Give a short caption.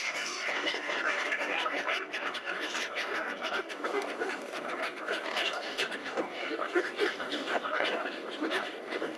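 A crowded flock of mute swans and mallards feeding on a river, a busy continuous mix of waterfowl calls and short clicks of bill and water.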